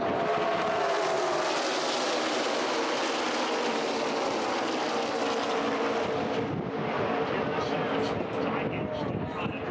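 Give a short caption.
A pack of NASCAR Xfinity V8 stock cars racing past at speed.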